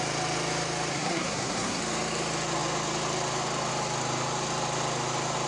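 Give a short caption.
Small diesel engine running steadily, driving a belt-driven coffee pulper.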